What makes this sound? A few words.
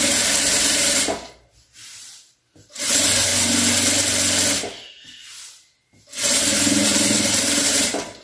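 sewing machine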